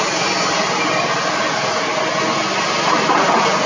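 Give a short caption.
Kobelco SK200 hydraulic excavator running steadily as it digs, its diesel engine working under load.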